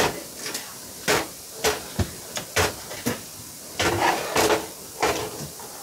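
Handling noises: a string of irregular knocks and clunks, loudest right at the start, as hard objects are moved about and set down.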